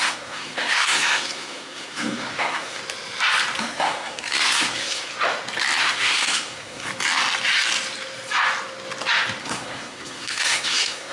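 Kitchen knife slicing through a raw onion, a short crisp cutting stroke roughly once a second.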